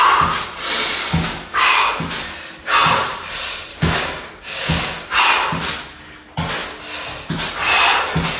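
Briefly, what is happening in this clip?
A man breathing hard under exertion.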